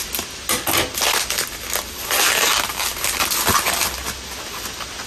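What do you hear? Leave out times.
Parcel packaging being unwrapped by hand: crinkling and rustling of the wrapping.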